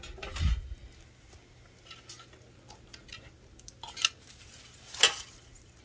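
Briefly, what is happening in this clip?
Handling noise of a wood-framed wire-mesh crate as a hen is put in and the lid is shut and fastened.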